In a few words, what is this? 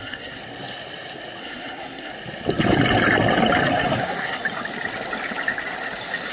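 scuba bubbles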